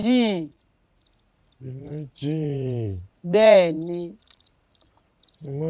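Crickets chirping faintly under a few short stretches of spoken dialogue, heard plainly in the gaps between the lines.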